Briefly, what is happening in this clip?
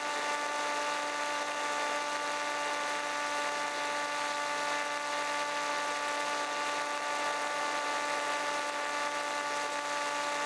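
RC plane's motor and propeller, picked up by the onboard camera, making a steady whine.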